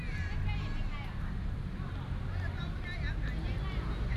in the Park, Traffic sound, sound of birds, Children's play area
Datong District, Taipei City, Taiwan, 9 April 2017